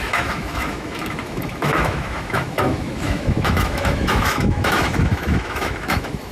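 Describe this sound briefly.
Irregular knocks and clanks on metal roofing sheets during screw fastening, about a dozen sharp strikes spaced unevenly over a low rumble.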